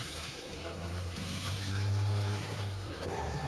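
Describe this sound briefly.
Water trickling and splashing into an aquaponics fish tank.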